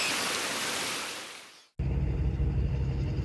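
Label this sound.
surf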